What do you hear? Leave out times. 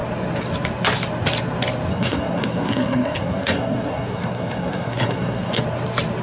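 A deck of fortune-telling cards being handled and laid out, giving irregular light snaps and taps of card on card and table throughout, over a faint steady hum.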